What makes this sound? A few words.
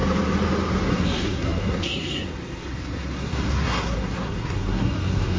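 truck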